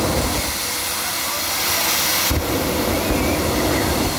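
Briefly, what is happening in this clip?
Jet engines of jet-powered drag cars running loud at the starting line, firing afterburner blasts.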